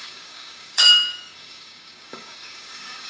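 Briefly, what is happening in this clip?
Ice cream scoop scraping through frozen coconut ice cream in a plastic tub, in short strokes.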